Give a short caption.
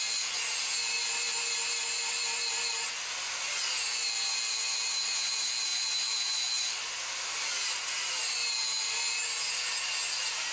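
Electric angle grinder running with its abrasive disc on the steel jaws of a pair of blacksmith tongs, grinding the jaw edges flush.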